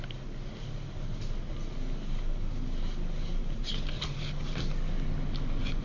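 A steady low background rumble and hum, with a few faint short clicks about three and a half to four and a half seconds in.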